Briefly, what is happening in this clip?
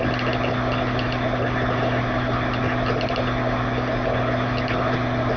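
Steady low electrical hum with faint, irregular small clicks and crackles over a background hiss.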